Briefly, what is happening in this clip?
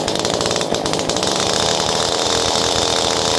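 Echo HC2020 hedge trimmer's two-stroke engine, on full choke, being started.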